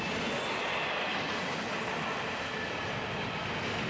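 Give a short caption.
Double-stack intermodal container train passing at steady speed: a continuous rolling noise of steel wheels on the rails, with thin high wheel squeals that come and go.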